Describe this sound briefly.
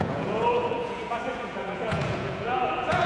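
Basketball game in a sports hall: a ball bouncing on the court under players' and bench shouting.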